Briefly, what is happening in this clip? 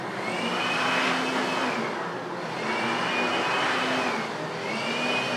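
CNC router spindle whining at high speed as its bit cuts wood, over a steady cutting hiss and a low hum. The whine's pitch dips briefly and recovers several times.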